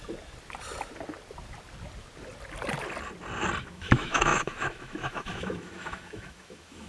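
Water splashing and slapping against a jet ski's hull, with irregular handling knocks that are busiest in the middle, and one sharp knock about three and a half seconds in that is the loudest sound.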